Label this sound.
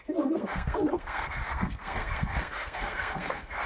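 mortar scraping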